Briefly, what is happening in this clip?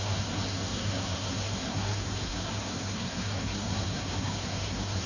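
150 W CO2 flatbed laser cutter (Laserscript LS2515 PRO) running a cutting job on 3 mm cast acrylic: a steady hum and hiss from its air assist and fume extraction, with faint whines rising and falling as the cutting head speeds up and slows down.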